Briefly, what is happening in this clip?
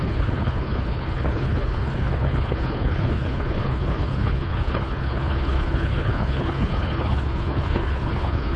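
Steady wind rush on the microphone over the drone of a motorcycle riding at road speed on a wet road, unbroken throughout.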